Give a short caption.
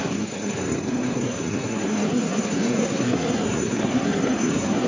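Steady drone of aircraft engine noise, with a thin high whine above it.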